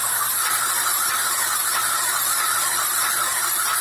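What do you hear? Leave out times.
A 6.0 Powerstroke V8 diesel with aluminium heads being spun by a SimTest engine test machine: a steady mechanical whir from the turning valvetrain, with a high whine over a low hum.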